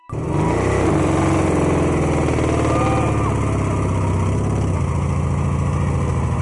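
A classic car's engine running hard and steady during a burnout, its rear wheel spinning and smoking. It cuts in abruptly about a third of a second in.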